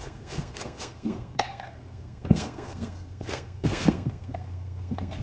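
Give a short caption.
Palette knife scraping and spreading paint across a canvas: a run of short, irregular scraping swishes.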